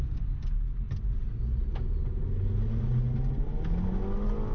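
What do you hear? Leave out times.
Renault Megane RS Trophy's 1.8-litre turbocharged four-cylinder heard from inside the cabin, pulling away from a standstill.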